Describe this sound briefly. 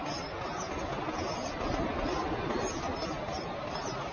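Great tit nestlings begging in the nest: a continuous high-pitched chorus of rapid, overlapping cheeping calls.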